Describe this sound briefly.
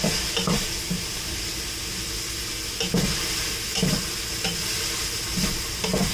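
Ground meat sizzling as it browns in a pot.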